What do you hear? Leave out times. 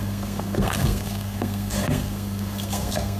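Spatula folding whipped egg-foam batter in a stainless steel bowl: faint, irregular soft taps and scrapes against the bowl, over a low steady hum.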